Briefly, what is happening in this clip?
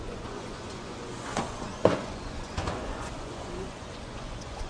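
Restaurant kitchen ambience: a steady low hum with scattered knocks and clatters.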